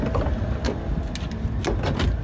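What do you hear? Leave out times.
A car door being unlatched and opened from inside.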